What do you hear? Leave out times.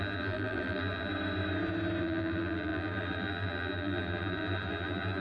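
Electric motors and propellers of a DJI Naza-controlled multirotor drone, heard close up through the onboard GoPro: a steady, loud whine with several pitches at once that shift slightly as it holds a hover.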